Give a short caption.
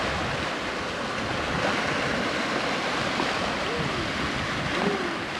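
Steady rushing of wind on the microphone and waves on open water.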